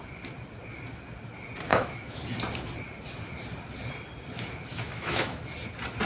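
Hands rubbing and kneading a foot coated in hot cream, making soft, irregular swishing strokes of skin on skin that start about one and a half seconds in, after a single sharp click.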